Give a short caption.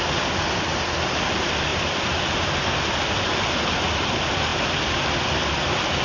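A small waterfall pouring over granite into a pool: a steady, loud rush of whitewater.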